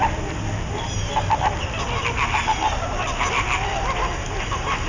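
A flock of flamingos calling: many short, overlapping honks, busiest from about a second in.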